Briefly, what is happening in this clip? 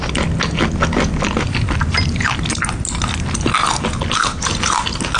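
Chewing and biting of crunchy raw seafood, with many short crisp crunches close to the microphone.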